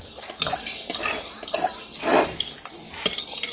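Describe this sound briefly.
Metal fork clinking and scraping against a bowl while noodles are eaten, with a few sharp clinks spread through.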